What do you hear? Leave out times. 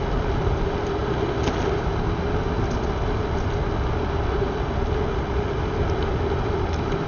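Gyroor Urban Max C1 electric scooter riding along: a steady hum over continuous rumbling road and air noise.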